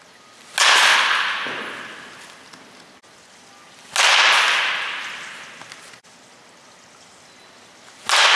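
Baseball bat striking the ball three times, about four seconds apart, each sharp crack ringing and fading away over a second or two in the echoing cage.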